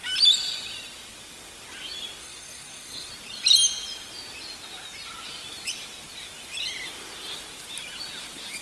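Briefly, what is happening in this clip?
Wild birds calling from the surrounding bush.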